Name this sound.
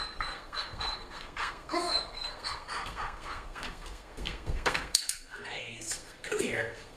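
dog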